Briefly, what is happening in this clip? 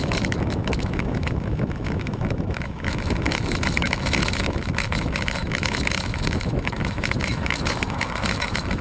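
Steady rushing wind and tyre noise from a road bike riding on asphalt, heard through a bike-mounted camera's microphone.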